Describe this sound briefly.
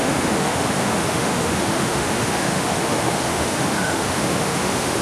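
Waterfall rushing: a loud, steady, unbroken roar of water cascading over rocks.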